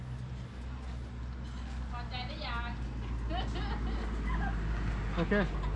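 People talking briefly over a steady low hum.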